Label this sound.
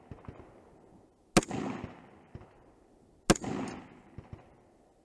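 rifle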